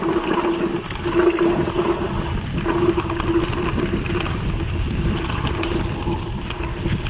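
Mountain bike rolling over a rough track: tyres rumbling and frame rattling, with wind noise on the action camera's microphone. A steady whine runs underneath, breaks briefly about two and a half seconds in, and a few sharp clicks come near the end.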